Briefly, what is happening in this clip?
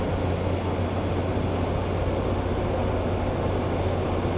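Steady low hum of a 1,000-ton Japan Coast Guard patrol vessel's diesel engines running, a constant drone with a few steady tones over it.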